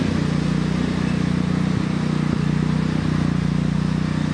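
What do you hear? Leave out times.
A 1993 Sears Craftsman lawn tractor's 14 hp Kohler single-cylinder engine running steadily at constant speed while the tractor drives about on grass.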